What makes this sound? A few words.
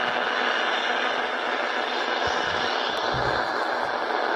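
hiss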